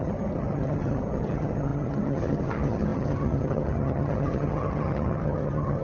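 An MCW Metrobus double-decker's Cummins diesel engine and drivetrain running steadily as the bus drives along, heard from inside the upper deck. A steady whine drifts slowly lower in pitch over the engine noise.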